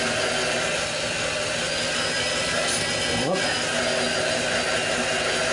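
Electric drill running steadily, spinning a brushed power-tool motor's armature while the edge of a hand file is held against its copper commutator to dress down the badly worn surface. A short click about two and a half seconds in and a brief rising sound just after.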